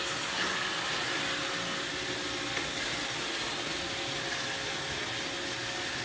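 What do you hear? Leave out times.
iRobot Roomba robot vacuum running as it moves across the floor.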